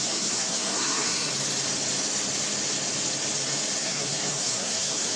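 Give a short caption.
Homemade electric quadricycle with two 350 W motors pulling away, heard from inside its cabin.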